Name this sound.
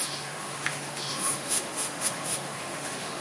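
cotton swab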